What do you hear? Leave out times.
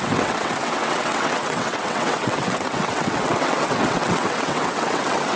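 Heavy rain pouring onto a paved street and sidewalk: a loud, steady, dense hiss.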